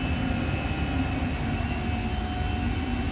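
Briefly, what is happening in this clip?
A steady low rumbling drone with a few faint, steady whining tones above it, unchanged throughout.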